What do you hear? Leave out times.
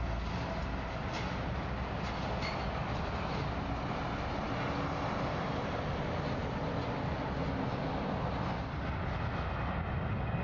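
Jet airliner engines running.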